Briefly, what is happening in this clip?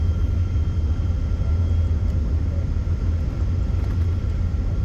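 Steady low rumble heard inside the cabin of a Boeing 777-200ER taxiing on the ground, its Rolls-Royce Trent 892 engines near idle, with a faint steady whine over it.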